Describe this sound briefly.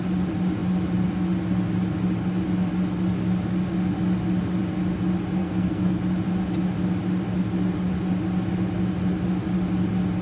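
Jet airliner in flight heard from inside the cabin: the turbofan engines and airflow make a steady low hum over an even rush of noise.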